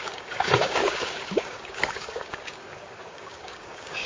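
Shallow seawater sloshing and splashing, with a few sharper splashes around a second or two in.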